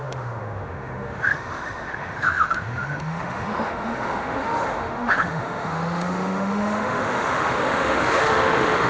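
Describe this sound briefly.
Nissan R32 Skyline driven hard through an autocross course: the engine revs climb and drop again and again as it accelerates and brakes between turns, with a loud rush of tyres sliding on the tarmac that swells and fades.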